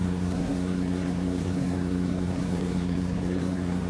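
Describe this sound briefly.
Long-tail boat engine running at a steady, unchanging pitch.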